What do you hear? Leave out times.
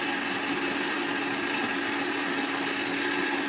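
Hamilton Beach 58175 quiet blender's 800-watt motor running steadily as it blends leafy greens and fruit into a smoothie.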